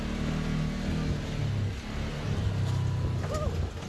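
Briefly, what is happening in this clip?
Rented ATV's engine running under way, its pitch rising and falling as the throttle changes.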